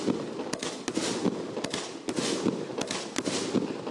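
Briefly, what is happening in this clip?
Hallmark Paradox 50-shot firework cake firing: a rapid, continuous string of shots and aerial bursts.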